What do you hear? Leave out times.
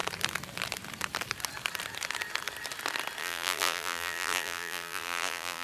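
Irregular patter of raindrops tapping on an umbrella, a quick scatter of small clicks over a light hiss.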